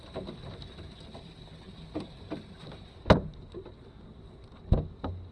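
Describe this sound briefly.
Sharp knocks and thumps on a bass fishing boat.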